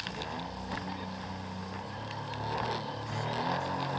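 Jet ski engine running steadily at speed, with rushing water, spray and wind noise over it, heard from a camera mounted on the front of the craft.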